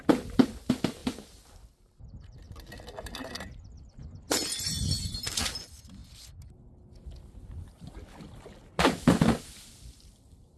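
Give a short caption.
Glass bottles and jars shattering in several separate crashes, with shards clattering and liquid splashing.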